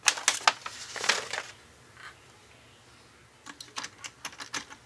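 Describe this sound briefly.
Hands handling a paper instruction sheet and the small plastic parts of an HO-scale model locomotive on a workbench.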